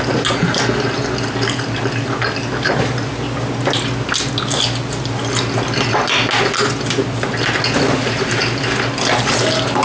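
Close-miked wet mouth sounds of a person chewing noodles and smoked sausage: scattered smacks and clicks, loudest in a cluster about six seconds in.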